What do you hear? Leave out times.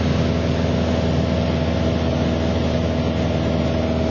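Piston engine and propeller of a light aircraft droning steadily in cruise, heard inside the cabin.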